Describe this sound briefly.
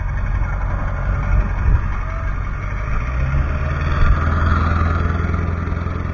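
Pickup truck engine running as it pulls away towing a car trailer.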